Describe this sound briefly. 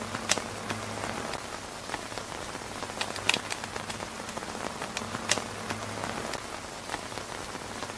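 Steady rain falling on a tent's fabric roof.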